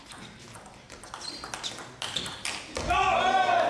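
Table tennis rally: the celluloid ball clicks rapidly off the bats and table, the hits growing louder. It ends in a loud shout as the point is won.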